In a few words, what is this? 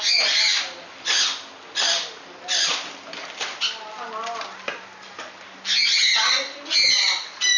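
bird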